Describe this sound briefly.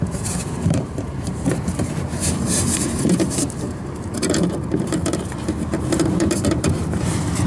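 Screwdriver turning the licence-plate mounting screws into a truck's rear bumper, with metal scraping and clicking as the plate is handled.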